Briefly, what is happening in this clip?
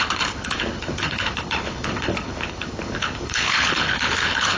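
A plastic 2x2 Rubik's cube being turned by hand: quick runs of clicking and clattering as the layers snap round, with short pauses between the runs.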